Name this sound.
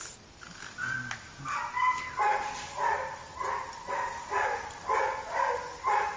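dog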